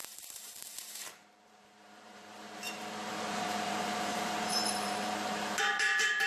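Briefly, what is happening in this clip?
Stick welding.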